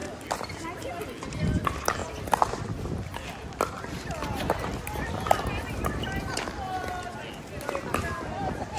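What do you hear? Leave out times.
Pickleball play: sharp pops of paddles striking the hollow plastic ball, and the ball bouncing on the hard court, coming at irregular intervals, with voices chattering in the background.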